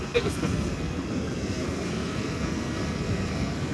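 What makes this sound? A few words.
surf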